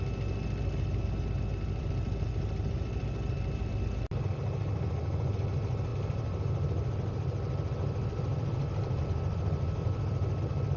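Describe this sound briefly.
Helicopter in flight heard from inside the cabin: a steady, loud drone of engine and rotor with a faint constant high whine.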